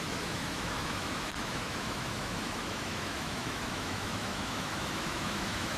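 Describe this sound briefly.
Steady rushing of a river's cascades over rocks.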